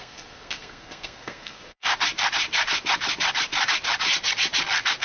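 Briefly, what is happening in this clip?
Hand file scraping back and forth across small wooden pieces, in runs of quick, even strokes broken by short pauses.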